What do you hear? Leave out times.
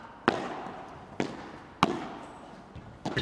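Padel ball being struck by solid paddles and rebounding off the court and glass walls during a rally: about six sharp knocks at irregular intervals, each with a short echo.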